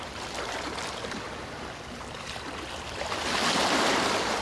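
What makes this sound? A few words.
waves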